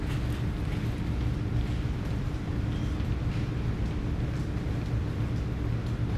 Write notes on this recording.
sound of the bridge on the +15 walkway Calgary